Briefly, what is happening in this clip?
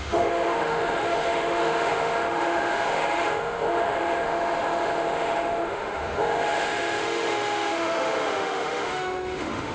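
CSX diesel freight locomotive sounding its multi-tone air horn in four blasts, long, long, short, long, the standard grade-crossing signal.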